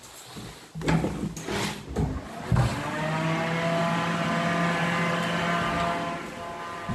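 A sharp click about three seconds in, then a small electric fan motor spins up and hums steadily, like a toilet room's extractor fan switched on with the light.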